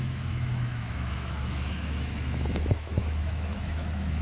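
A large road vehicle's engine running with a low steady drone that drops in pitch about a second in. Two sharp clicks come about three seconds in.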